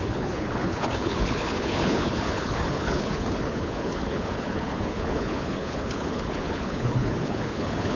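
Sea surf washing and breaking against the boulders of a rock jetty, a steady rushing noise, with wind buffeting the microphone.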